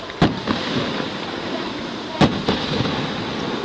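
Aerial firework shells bursting: two sharp bangs about two seconds apart, the second the loudest, followed closely by a smaller crack, each trailing off in an echo.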